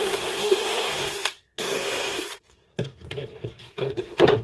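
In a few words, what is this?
cordless drill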